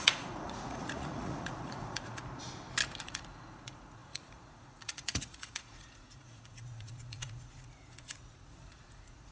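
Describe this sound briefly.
Sporadic small plastic clicks and taps from a PlayStation 4 DualShock 4 controller being handled, unscrewed and opened.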